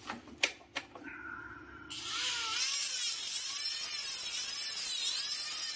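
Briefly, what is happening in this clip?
Dental lab micromotor handpiece grinding a cast metal implant bar with a bur while finishing the casting: a high motor whine over a hiss of grinding, its pitch wavering under load. It cuts out briefly several times and starts again.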